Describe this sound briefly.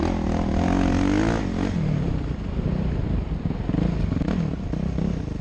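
Motocross bike engine heard from the rider's helmet camera, revving up and down over and over as the throttle is opened and closed around the dirt track.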